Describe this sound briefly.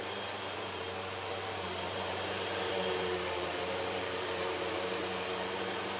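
Upright vacuum cleaner running steadily with a constant motor hum and whine, pushed back and forth over a woven runner rug, its level swelling and easing slightly with the strokes.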